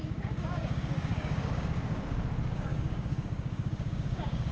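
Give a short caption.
Indistinct voices of people talking over a steady low rumble.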